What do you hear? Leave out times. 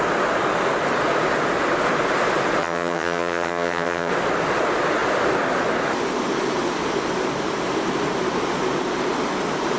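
Steady rushing noise of wind and water on the open top deck of a car ferry under way, with no distinct events.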